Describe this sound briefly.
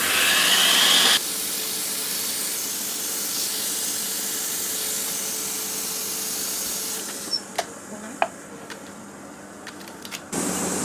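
A steady hiss of gas flowing through a U-2 pilot's full-pressure suit helmet.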